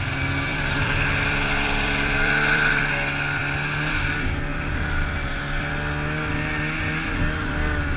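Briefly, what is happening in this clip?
Arctic Cat 600 two-stroke mountain snowmobile running under throttle through deep powder, the engine note rising and falling slightly as the rider works the throttle.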